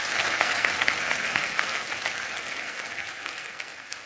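Audience applauding, a dense patter of many hands clapping that gradually dies away over the last couple of seconds.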